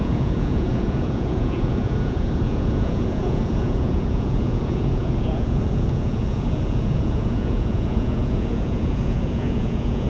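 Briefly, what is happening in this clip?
Steady low engine-like rumble with a constant low hum, under indistinct crowd voices.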